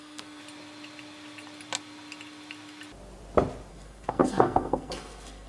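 A spatula knocking and scraping against stainless-steel bowls as kneaded dough is worked out of a Thermomix mixing bowl into a metal bowl: one sharp knock about three and a half seconds in, then a quick run of clattering and scrapes. Before that, only a faint steady hum and a few small clicks.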